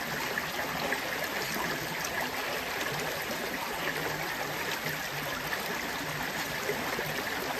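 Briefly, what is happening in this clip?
Shallow creek water running steadily over rocks, with a few small clicks.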